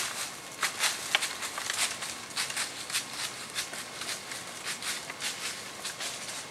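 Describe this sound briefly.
Whitetail buck rubbing its antlers on a tulip poplar stump sprout.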